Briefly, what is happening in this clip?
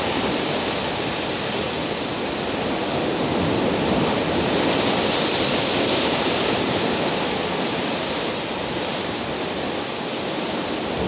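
Rough sea surf breaking and washing over shoreline rocks: a continuous rushing wash that swells and ebbs.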